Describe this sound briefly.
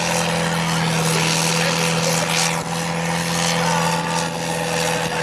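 Ford 5000 tractor's diesel engine running hard and steady under load while dragging a weight-transfer pulling sled.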